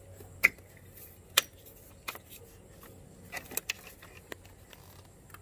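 Sharp clicks and knocks of hard plastic as the black plastic electrical-component bracket on a Honda Rancher ATV is worked loose and lifted off. Two loud snaps come about a half and one and a half seconds in, followed by several lighter clicks.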